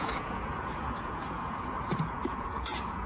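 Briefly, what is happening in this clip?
Steel bricklaying trowel scraping and knocking against a brick and mortar as the brick is buttered: a scatter of short, sharp clicks and scrapes.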